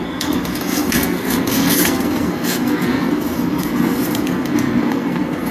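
A phone and its USB cable being handled as the cable is plugged in: a handful of short clicks and knocks over a steady low background hum.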